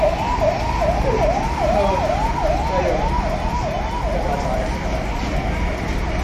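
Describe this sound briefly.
Siren in a fast yelp.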